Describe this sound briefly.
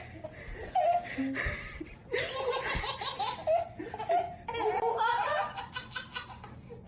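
A baby laughing hard in several separate bursts of belly laughs.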